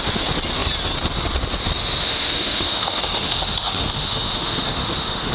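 Wind rushing into a moving car and buffeting the microphone, over steady road noise: the car is open to the wind, blowing in from all sides.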